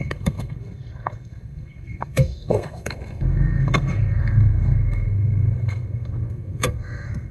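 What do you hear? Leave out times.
Wiring-harness connectors being pushed into a Kia Sportage body control module.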